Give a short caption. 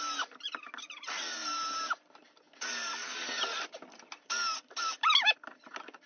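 Cordless drill boring a hole up through a wooden cabinet bottom in many short stop-start bursts, the twist bit giving high, wavering, falling squeals as it cuts through the wood.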